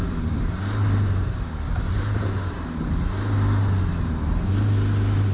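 Mercedes Sprinter 310 diesel engine revved and let back down several times, its pitch rising and falling. It is being run up to check the exhaust for smoke after an hour of hydrogen carbon cleaning.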